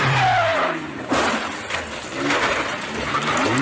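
A car engine revving hard over tyre squeal and skidding, loud and close. The engine pitch falls about half a second in and climbs again near the end, with a sudden loud rush of noise a little under one and a half seconds in.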